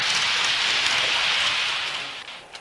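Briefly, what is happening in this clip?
Model trains rolling along the layout's track: a steady rushing hiss of small metal wheels on the rails.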